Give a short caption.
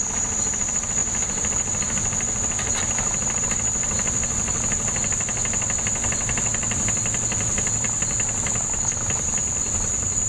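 Wilesco toy steam engine running.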